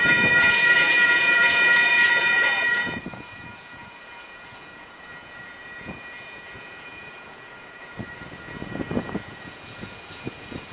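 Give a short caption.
English Electric electric multiple unit passing close by and drawing away, its traction motors whining up in pitch as it gathers speed, over a steady ringing of level-crossing warning bells.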